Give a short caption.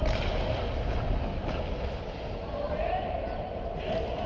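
Youth ice hockey play heard from the ice: skates scraping, and sticks and puck clacking in frequent sharp knocks. Indistinct shouting echoes in the rink.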